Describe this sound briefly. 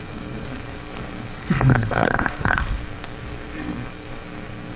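Steady electrical mains hum.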